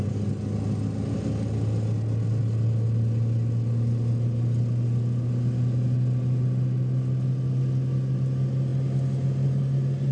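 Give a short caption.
A motor vehicle's engine running under load, its pitch shifting up and down.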